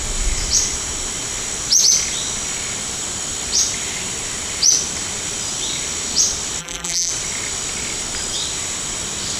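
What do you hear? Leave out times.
Forest ambience: a steady high-pitched insect drone.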